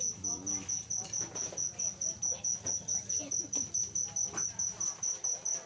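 Rapid, steady high-pitched chirping, about five pulses a second, with faint voices underneath.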